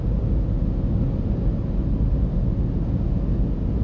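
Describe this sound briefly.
Heavy wind and road roar inside the cabin of a tuned Audi RS3 8V at over 300 km/h, with the turbocharged 2.5-litre five-cylinder engine running at high revs under load beneath it. The roar is loud and steady throughout.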